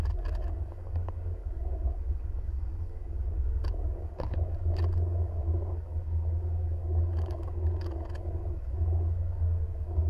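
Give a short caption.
Jet ski engine running steadily under a heavy low rumble.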